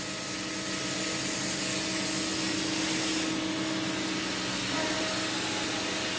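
Cylindrical grinding machine running, its wheel spinning under a flow of splashing coolant: a steady motor hum with a hiss over it.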